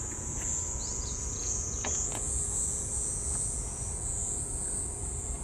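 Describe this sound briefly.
Insects droning steadily in a continuous high buzz, over a low rumble, with a few faint clicks.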